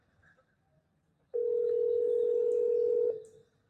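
Telephone ringback tone: one steady ring of about two seconds, starting about one and a half seconds in, heard by the caller while an outgoing call rings unanswered at the other end.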